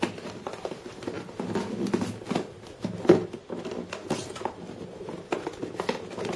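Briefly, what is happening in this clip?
Cardboard-and-plastic retail packaging being worked open by hand: irregular crinkling and rustling with scattered small clicks and snaps as the sealed box resists opening.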